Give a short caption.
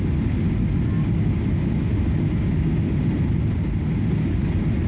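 Steady low roar inside a jet airliner's cabin during the landing approach.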